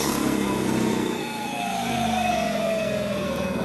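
Scooter's 3 kW electric motor and rear wheel spinning free with no load, a whine of several tones falling steadily in pitch as the wheel runs down off the throttle, over a low pulsing hum.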